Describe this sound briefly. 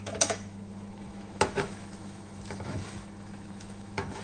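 Crisp fried shredded potato sticks being stirred with a spatula in a nonstick wok of sticky chili-sugar sauce: scraping and crunchy rustling, with a few sharp knocks of the spatula against the pan.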